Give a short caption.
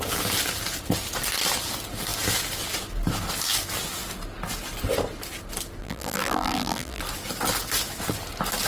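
Packing tape and black plastic bin-bag wrapping being cut and torn off a parcel.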